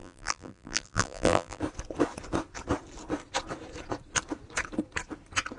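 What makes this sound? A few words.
candy crunching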